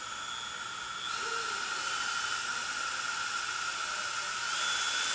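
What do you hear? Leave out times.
Makita trim router's motor running at high speed: a steady high whine over a rushing hiss of cooling air.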